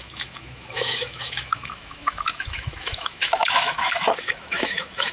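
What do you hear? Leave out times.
Close-up chewing of a mouthful of buffalo meat and rice, with many short wet clicks and smacks of the mouth.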